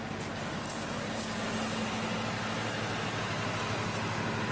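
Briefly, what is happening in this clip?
WEIMA WL 5 single-rotor wood shredder running with a steady mechanical hum.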